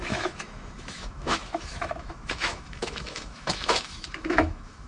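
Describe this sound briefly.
Stock plastic intake tubing being worked loose and lifted out of an Audi S5's engine bay: scattered knocks, clicks and rustles.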